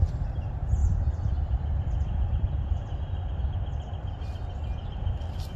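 Outdoor ambience with a steady low rumble on the microphone. A faint, thin, high-pitched trill starts a little after half a second in and holds for about four seconds, with a few faint chirps.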